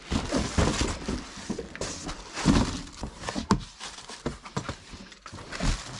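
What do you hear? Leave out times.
Cardboard boxes and packaging being handled.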